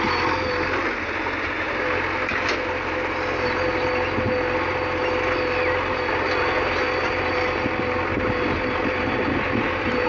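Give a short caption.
Heavy diesel engine running steadily.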